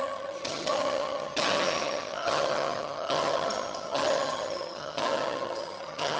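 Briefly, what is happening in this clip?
Boxing gloves smacking into focus mitts during pad work.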